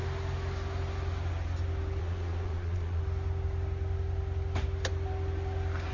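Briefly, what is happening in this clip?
2014 Corvette's 6.2-litre LT1 V8 running at a steady pace on the road, a low drone with a steady higher hum over it.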